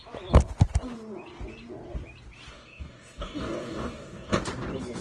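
Repeated short, high chirps, with two sharp knocks about half a second in and low voice-like sounds under them.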